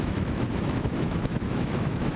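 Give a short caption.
Motorcycle riding at a steady cruising speed: a constant rush of wind on the microphone mixed with engine and road noise.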